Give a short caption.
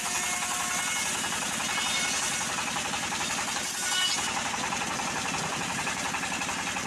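Homemade bandsaw mill ripping a teak log lengthwise: the machine runs steadily under load while the blade rasps through the wood.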